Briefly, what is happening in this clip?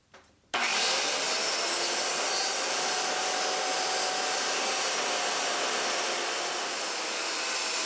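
Corded circular saw cutting through two clamped plywood panels at once in one long, steady pass along a guide. A few light clicks come first.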